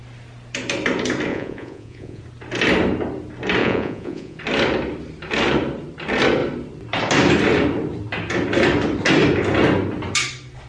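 A run of knocks and clunks, about one a second, the later ones the loudest, over a faint steady low hum.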